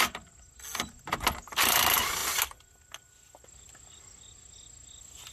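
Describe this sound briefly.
Cordless impact wrench hammering as it runs the bolts out of a Takeuchi TL130 track loader's drive sprocket.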